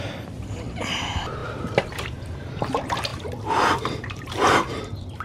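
A man getting into an ice-cold plunge tank, with water splashing, then a run of sharp, forceful gasps and breaths in the second half: the cold-shock breathing of sudden immersion in icy water.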